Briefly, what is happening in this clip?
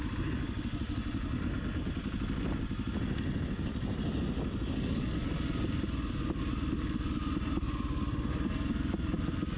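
Kawasaki KLX300R dirt bike's single-cylinder four-stroke engine running under way on a dirt trail, its revs shifting up and down with the throttle.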